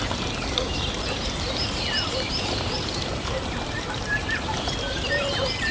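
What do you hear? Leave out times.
Birdsong: many short, high chirps and twitters over a steady background hiss.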